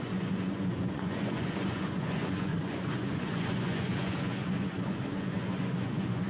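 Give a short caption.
Steady road noise heard inside a car on a wet, slushy dirt road: tyres rumbling and the engine running.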